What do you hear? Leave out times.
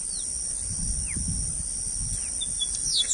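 Rural ambience at the water's edge: a steady high-pitched insect trill and a scattering of short, falling bird chirps.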